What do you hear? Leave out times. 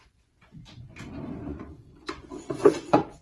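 Kitchen handling sounds: a wire roasting rack knocking and clinking on a glass-ceramic hob and a dry papad rustling as it is laid on the rack. Several sharp knocks.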